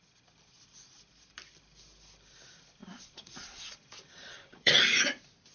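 A person coughs loudly once, near the end, after soft rustling and sliding of card stock being handled.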